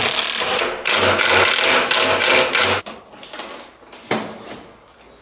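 Cordless drill backing screws out of a SIP panel's wood framing: one run of about a second, then a string of short bursts, before it falls quiet about halfway through.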